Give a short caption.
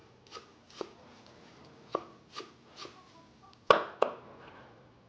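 Kitchen knife chopping herbs and chillies on a wooden cutting board.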